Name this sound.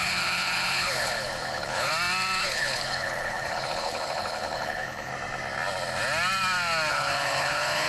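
chainsaw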